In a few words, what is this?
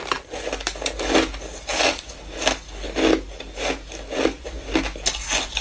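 ice chewing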